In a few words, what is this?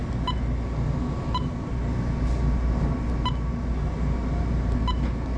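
keypad beeper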